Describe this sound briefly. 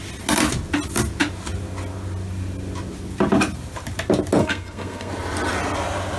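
Rotary cutter and clear acrylic ruler handled on a cutting mat while trimming a fabric-paper page backed with felt. A series of sharp clicks and knocks comes as the tools are set down and moved.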